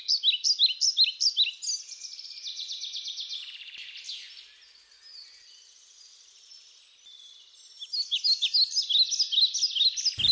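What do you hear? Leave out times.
Small birds singing in runs of quick, repeated high chirps.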